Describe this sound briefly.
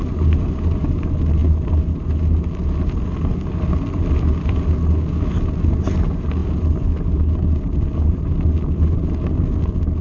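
Mountain bike rolling along a gravel track: wind buffeting the camera microphone and the tyres rumbling over loose stones, with a couple of brief knocks.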